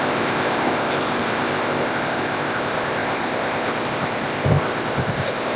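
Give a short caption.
Floodwater of the swollen Drina river rushing past: a steady, even noise of fast-moving water.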